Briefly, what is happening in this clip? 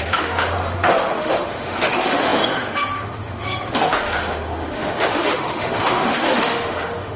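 Large steel walking machine (The Walking Beast) walking.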